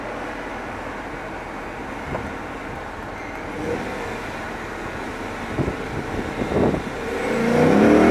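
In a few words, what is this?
car engine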